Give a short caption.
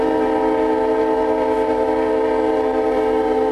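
Norfolk Southern diesel locomotive sounding its air horn.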